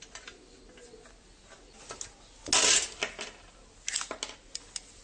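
Stanley hand pop-rivet gun working a rivet into a lawn mower engine's sheet-metal shroud: one loud sharp clack about two and a half seconds in, then a few lighter metallic clicks.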